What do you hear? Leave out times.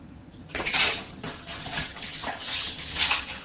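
Hands handling trading cards and cardboard card boxes on a glass counter.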